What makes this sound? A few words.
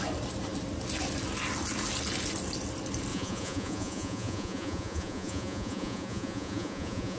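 frying oil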